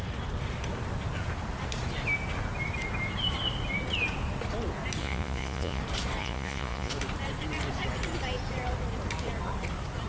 People walking in the Nordheimer Ravine, one of Toronto's ravines made when the last ice age ended and Lake Algonquin drained.